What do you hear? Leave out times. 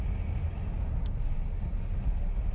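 A 2018 Volvo XC90 D5 driving, heard from inside the cabin: a steady low rumble of its four-cylinder diesel engine and tyres on the road.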